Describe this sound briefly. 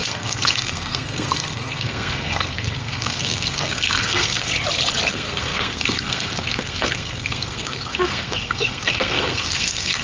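A stream of running water pours and splashes onto a gutted stingray in a metal basin. Small wet splashes and clicks come from hands washing out the fish's body cavity.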